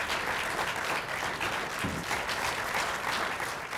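Lecture-hall audience applauding, dense steady clapping that cuts off abruptly near the end.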